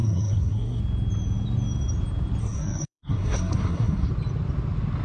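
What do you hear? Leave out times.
ATV engine running at low revs, its note rising and falling with the throttle on rough trail.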